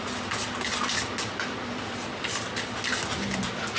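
Tarot cards being shuffled and handled, making soft, irregular flicks and taps.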